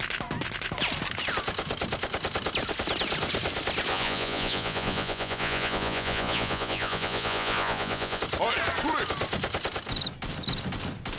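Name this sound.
gunfire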